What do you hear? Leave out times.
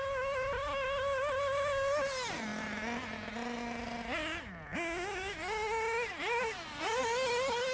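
LRP .32 (5.2cc) two-stroke nitro engine in a 1/8-scale RC buggy, running at high revs with a high, wavering whine.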